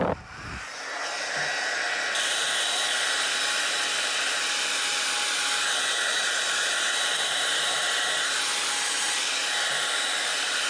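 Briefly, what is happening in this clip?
Remington handheld hair dryer running on a steady rush of air with a faint motor whine, its sound swelling and easing slightly as it is moved over the paper.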